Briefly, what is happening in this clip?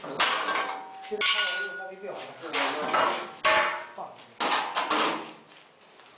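Steel parts knocking and clanging together, a series of irregular metal strikes with ringing after several of them, as a steel frame is handled.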